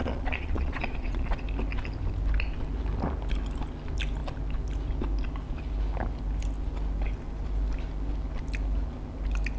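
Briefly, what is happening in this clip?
Crunching bites and chewing of bánh khọt, small crispy-edged Vietnamese rice-flour pancakes with a shrimp topping.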